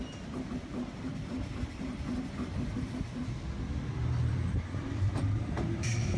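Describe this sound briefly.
Sydney Trains Waratah electric train pulling away close by. Its traction motors whine in several tones that rise steadily in pitch as it accelerates, and its wheels click over rail joints in quick uneven groups.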